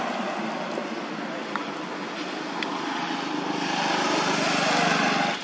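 Steady motor-vehicle traffic noise, swelling near the end and cutting off abruptly just before it, with a faint sharp click about one and a half seconds in.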